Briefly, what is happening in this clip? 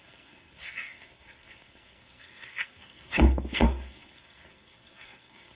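Quick sharp knocks of cardboard egg crate flats against a clear plastic tub.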